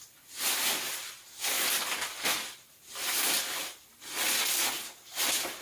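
Clear plastic pillow bag crinkling and rustling in repeated bursts, roughly one a second, as the costumes packed inside it are pressed and handled.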